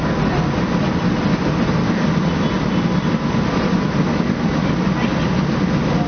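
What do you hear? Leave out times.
New Orleans Canal Street streetcar running along its rails, heard from inside the car: a steady, loud rumble of wheels and running gear with a faint constant whine.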